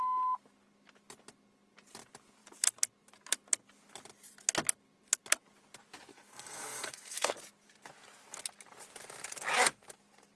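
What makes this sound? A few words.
handling noise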